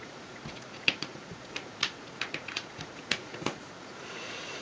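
Small plastic LEGO pieces clicking as they are handled and pressed into place on a mosaic: a dozen or so sharp, irregular clicks, then a pause.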